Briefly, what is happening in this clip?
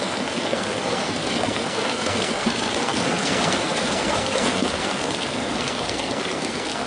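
Running water flowing steadily, a continuous rushing.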